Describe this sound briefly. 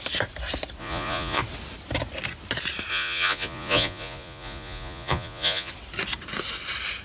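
Cardstock panels being folded along score lines and burnished with a bone folder, with soft rubbing and scraping of the folder over the paper. Scattered light taps and clicks come as the panels are pressed and set down on the craft mat.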